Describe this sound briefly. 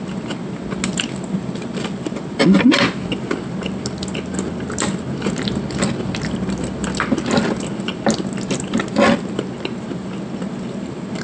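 Close-miked eating sounds of a person chewing and biting into garlic bread and bow-tie pasta in meat sauce: soft wet mouth clicks throughout, with a few louder bites now and then.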